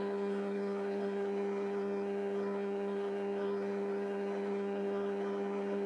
`Massive electical transformer